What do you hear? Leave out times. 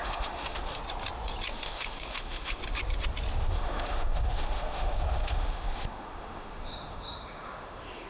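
A knife blade shaving and whittling wood.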